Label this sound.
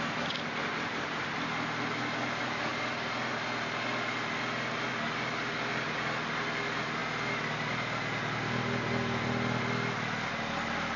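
motorcycle engine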